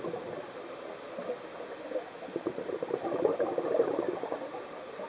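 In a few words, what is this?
scuba bubbles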